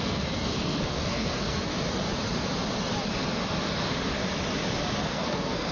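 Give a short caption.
Cold lahar, a volcanic mudflow of water, sand and debris, rushing fast down a river channel: a loud, steady rushing of churning muddy water with no breaks.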